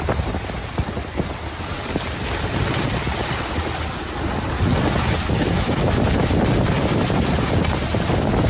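Heavy rain pouring down on a lake, with wind buffeting the microphone as a low rumble; it grows louder about halfway through.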